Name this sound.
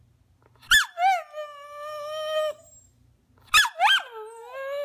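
dog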